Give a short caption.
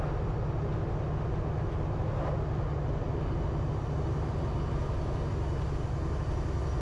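Semi truck's diesel engine and road noise heard from inside the cab while driving, a steady low drone.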